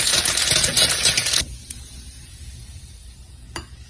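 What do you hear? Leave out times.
Crinkling and small clicks of a plastic seasoning packet being shaken over a bowl of rice.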